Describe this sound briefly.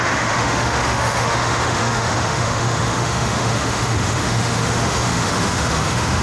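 Steady road traffic noise under a low, even hum.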